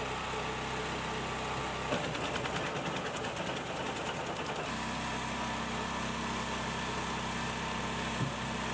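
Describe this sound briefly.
Gasoline engine of a large trailer-mounted wood chipper running steadily while branches are fed in and chipped.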